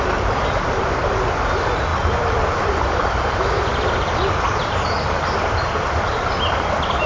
altenberg, märchenwaldweg: eifgenbach - the city, the country & me: eifgen creek
the city, the country & me: may 6, 2011
Odenthal, Germany, 6 May 2011, 17:16